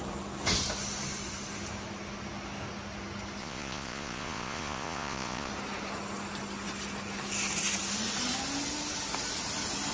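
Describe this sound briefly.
Christ Genius Vitesse rollover car wash machinery running.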